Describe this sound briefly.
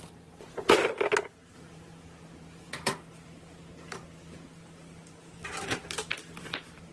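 Plastic Dragon Ball balls rolling down a marble run and dropping one after another into the bed of a tin toy truck: an irregular string of sharp clattering knocks as they hit the metal and each other.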